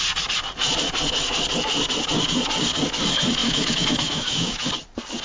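Green abrasive scouring pad scrubbed quickly back and forth by hand over the textured aluminium side wall of a Hymer 590 camper, a light scuffing to clean the surface before painting. The scrubbing stops about four and a half seconds in.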